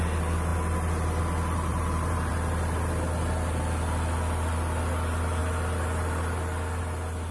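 Hino 500 truck's diesel engine running with a steady deep drone as the truck moves past at close range, fading out near the end.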